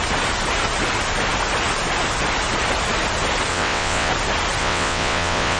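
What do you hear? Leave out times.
Steady, unchanging rushing hiss of continuous noise, rain-like in character, with no breaks or distinct events.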